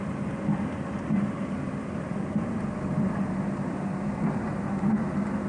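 Car engine and road noise heard from inside a moving car, a steady low drone with a few irregular thumps.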